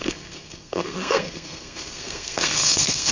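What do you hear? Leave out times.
Insects buzzing close to a trail camera's microphone.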